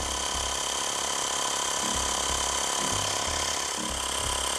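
Xiaomi portable electric air pump running with a steady whine, pumping air through its hose into a car tyre while the pressure climbs.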